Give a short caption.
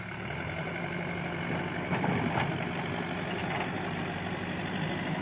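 Escorts backhoe loader's diesel engine working as the front bucket pushes and levels loose soil.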